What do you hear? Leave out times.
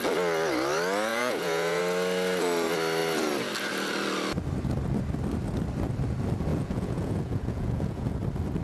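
Motorcycle engine revving, its pitch rising and falling again and again under the throttle.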